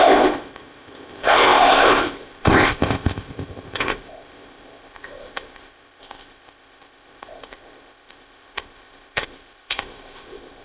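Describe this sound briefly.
Cordless drill-driver run in about nine short bursts, spinning up and down as it works the small screws holding the circuit board of an opened Dremel 3000 rotary tool.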